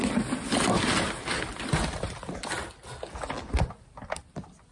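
Handling noise of a canvas tote bag and clothing close to the microphone as the bag is swung onto the shoulder: irregular soft knocks and rustles, the loudest about a second in, dying away near the end.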